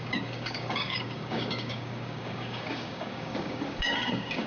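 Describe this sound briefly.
Fork, plate and glass clinking at a diner counter as someone eats.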